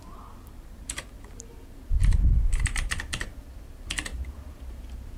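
Typing on a computer keyboard: a few separate keystrokes, then a quick run of them, with one more near the end. A dull low thump sounds under the run of keys about one and a half seconds in.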